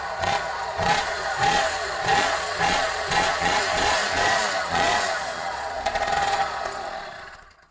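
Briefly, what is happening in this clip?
Motorized bicycle's single-cylinder two-stroke kit engine running loud and being revved over and over, the pitch climbing and falling in quick repeated sweeps.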